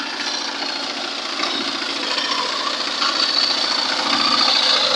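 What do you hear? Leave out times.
Two-wheel power tiller's single-cylinder diesel engine running steadily under load as it churns a flooded paddy field.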